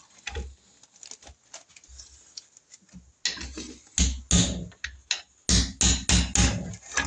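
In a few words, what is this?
hammer tapping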